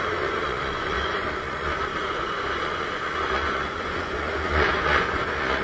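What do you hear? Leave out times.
Motorcycle riding along a road, picked up by a camera mounted on the bike: a steady engine hum and rumble mixed with wind and road noise.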